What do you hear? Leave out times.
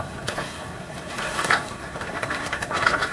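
Glider fuselage parts, the nose pod and boom, being worked and pressed together by hand: light clicks and scrapes.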